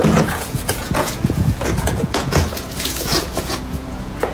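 Cardboard shipping box being opened by hand: flaps rustling and scraping, with irregular sharp taps and knocks on the cardboard.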